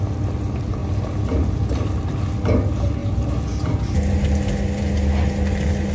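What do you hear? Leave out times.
Minced meat sizzling as it fries in a pan.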